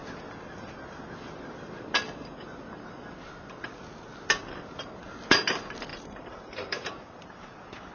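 Scattered metallic clanks and knocks of iron weight plates being loaded onto a steel motor test stand as ballast, the loudest a little before the middle and a small cluster near the end.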